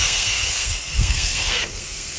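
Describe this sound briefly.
Compressed air hissing out of a freshly cut air-suspension line on an Audi A8 L.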